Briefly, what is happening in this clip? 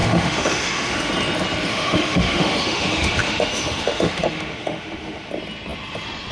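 Anchor windlass hauling in the anchor chain, the links rattling and clanking over the gypsy in a rapid run of clicks.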